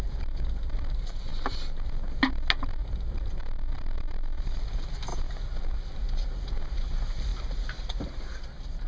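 Steady low rumble of off-road 4x4 engines mixed with wind buffeting the microphone, with a few light knocks.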